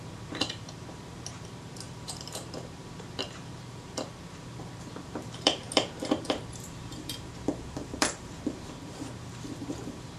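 Light, irregular clicks and taps of a small screwdriver and small metal parts as the screws and support arms are taken off a Kodak Retina IIIc camera's front door, the sharpest click about eight seconds in.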